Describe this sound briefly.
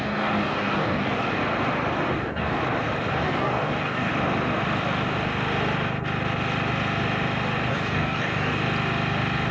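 Steady mechanical drone with a constant low hum, typical of a generator running near the microphone, mixed with the jet noise of a Boeing C-17 Globemaster III's four turbofans on a low display pass.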